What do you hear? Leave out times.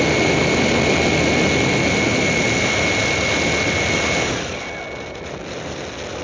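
Engine and propeller of a ski-equipped light aircraft.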